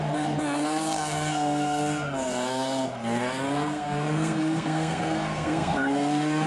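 A car's engine revving hard while it drifts, its pitch swinging up and down several times as the throttle is worked, with the tyres squealing and sliding.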